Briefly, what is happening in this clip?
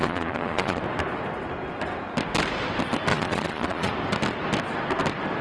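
Aerial fireworks display: shells bursting in quick succession, a dense, unbroken barrage of bangs with crackling stars.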